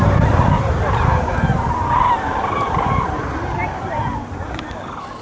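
A flock of common cranes calling in flight overhead: many overlapping calls, growing gradually fainter as the birds pass.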